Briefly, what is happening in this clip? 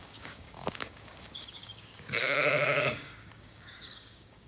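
Zwartbles sheep bleating, about four wavering calls.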